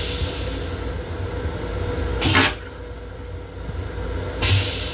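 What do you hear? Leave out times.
Toilet in a Long Island Rail Road M7 railcar restroom going through its flush cycle: several hisses and whooshes of water and air over the steady low rumble of the train.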